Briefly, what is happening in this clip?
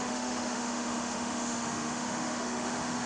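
Komatsu hydraulic excavator's diesel engine running steadily under digging load, its note shifting a few times as the boom and bucket work.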